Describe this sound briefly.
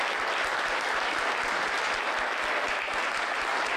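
An audience applauding, a steady round of clapping from a roomful of people.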